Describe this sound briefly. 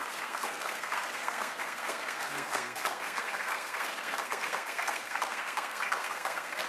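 Audience applauding.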